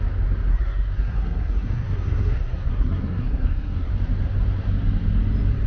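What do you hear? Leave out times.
Street traffic.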